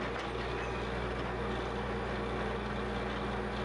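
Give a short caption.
Borewell drilling rig running steadily: a loud, constant machine drone with a few brief knocks from the drilling.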